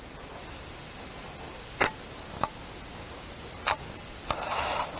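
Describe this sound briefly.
Handling noise from a handheld camera: a few sharp, separate clicks.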